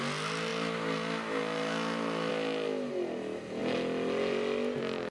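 Ford Mustang engine accelerating hard as the car drives past. The revs climb, hold, dip briefly about three seconds in, then pick up again before the sound cuts off suddenly near the end.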